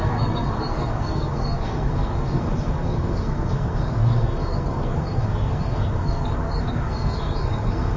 Schöneberger Südgelände, Berlin - pedestrian bridge, entrance to park, ambience
on the iron pedestrian bridge, entrance to art & nature park Schöneberger Südgelände, which is closed during the night and opens 9:00am. Area ambience with trains, heard on top of the bridge.
(Sony PCM D50, DPA4060)